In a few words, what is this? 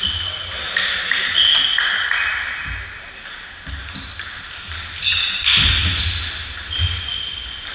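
table tennis ball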